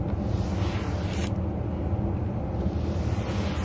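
A brush dragged through dyed faux fur in long strokes to straighten it. Each stroke is a swish that builds and ends in a sharp scratch as the brush clears the fur, one about one and a half seconds in and another building near the end, over a steady low rumble.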